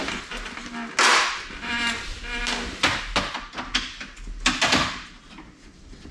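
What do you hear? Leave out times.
Hand work on a bus dashboard: scattered clicks, knocks and rattles from a screwdriver, loose screws and the instrument cluster panel being handled and worked loose, with a few louder knocks spread through.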